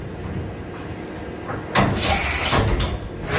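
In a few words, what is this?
machining center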